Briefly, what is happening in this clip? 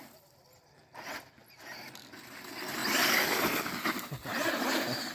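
Radio-controlled monster truck driving hard through snow and slush, its motor and tyres loud in three long bursts with short quieter pauses between them.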